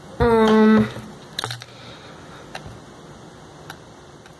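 A short vocal sound held at one steady pitch for about half a second, then a single sharp click and a couple of faint ticks.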